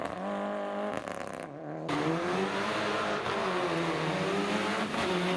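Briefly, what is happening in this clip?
Rally car engines revving hard, pitch climbing and dropping again and again through gear changes and lifts as the cars slide, with tyre noise over them.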